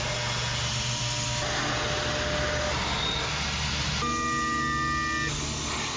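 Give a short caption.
CNC vertical mill (Emco Mill 1200) machining an aluminum block with an end mill.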